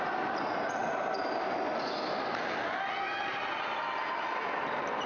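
Basketball game in a gym: a ball bouncing on the hardwood court and sneakers squeaking in brief high chirps, over a steady echoing crowd hubbub.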